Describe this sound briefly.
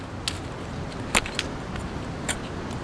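Fixed-blade knife shaving and notching a green stick into a tent stake: about a dozen sharp, irregular scrapes and snicks as the blade bites into the wood.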